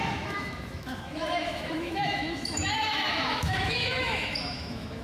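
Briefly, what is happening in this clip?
Volleyball rally in a gym with an echoing hall sound: a handful of sharp smacks as the ball is served, passed and hit, with players and spectators calling out and shouting between contacts.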